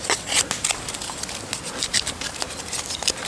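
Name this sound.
knife carving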